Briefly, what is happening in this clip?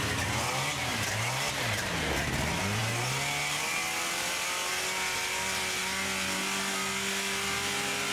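Toyota pickup rock crawler's engine revving under load as it climbs rock ledges.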